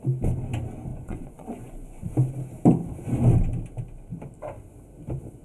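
Irregular soft thumps, knocks and rustling of people moving about and stepping in a narrow hallway, the loudest thumps about two and a half seconds in.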